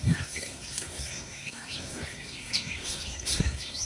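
Birds chirping and twittering in short, scattered calls over a low outdoor background, with two soft low thumps, one just after the start and one near the end.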